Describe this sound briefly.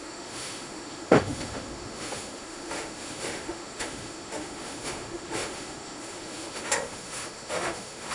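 Insects chirring steadily at a high pitch, with scattered knocks and clatters of objects being handled.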